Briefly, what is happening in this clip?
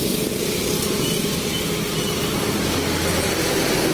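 A truck engine idling steadily close by, a steady low hum, with road traffic passing in the background.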